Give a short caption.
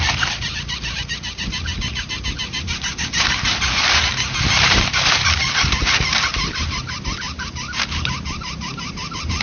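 Lesser coucal chicks calling and stirring in their dry-grass nest, begging for food.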